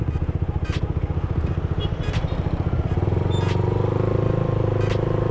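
Motorcycle engine idling with a fast, even beat, then picking up revs and pulling away about three seconds in, with a few sharp clicks along the way.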